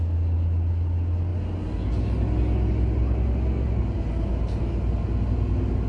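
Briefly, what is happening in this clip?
Steady low rumble of a moving bus heard from inside the cabin.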